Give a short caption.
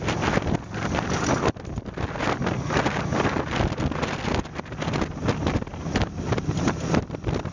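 A vehicle engine running with a steady low hum.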